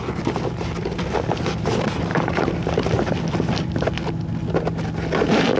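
Nylon backpack being handled: fabric rustling with scattered small clicks, and a louder rasp near the end.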